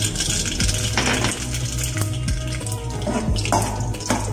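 Mustard seeds sizzling in hot oil in a steel kadai while the tempering (tadka) is made, with metal clinks and scraping as a steel spoon stirs against the pan, more often in the second half.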